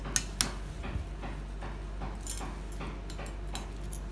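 Small metal clicks and taps of an Allen key and steel screws against a cast stainless steel lever arm as the screws are backed out and swapped. A few sharp clicks in the first second or so, then fainter ticking.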